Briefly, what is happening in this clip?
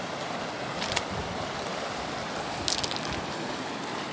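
Steady rush of a shallow river flowing among boulders.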